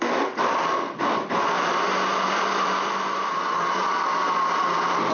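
Countertop blender pulsed in several short bursts, then running steadily for about four seconds, blending a hot mixture that is softening its plastic jar.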